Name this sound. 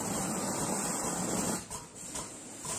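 filling machine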